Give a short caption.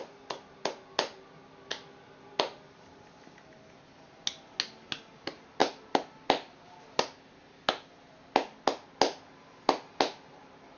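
A few short pitched voice sounds.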